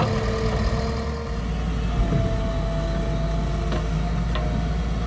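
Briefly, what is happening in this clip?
JCB 3DX backhoe loader working.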